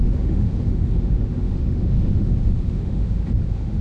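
Steady low rumble of a Tata Altroz cruising on a wet highway, heard inside the cabin: engine and tyre noise on the wet road.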